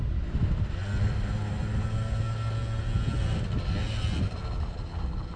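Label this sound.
motor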